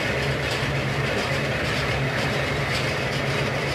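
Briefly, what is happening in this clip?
Small motorised sugarcane mill running steadily with a low hum while cane stalks are fed through its rollers, the crushing cane adding a rough crackle over the motor.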